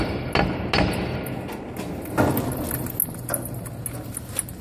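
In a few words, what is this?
handling noise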